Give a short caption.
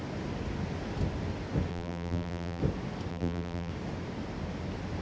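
Tall waterfall plunging into a churning river: a loud, steady, deep roar of falling and crashing water that swells briefly at irregular moments.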